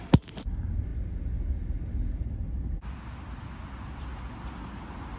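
A sharp click, then the low steady rumble of a car driving. About three seconds in it cuts suddenly to a quieter, even outdoor hiss.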